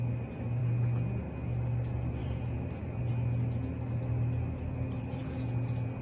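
Forks clicking lightly against ceramic salad plates during eating, a few faint clicks mostly in the second half, over a low hum that swells and fades about once a second.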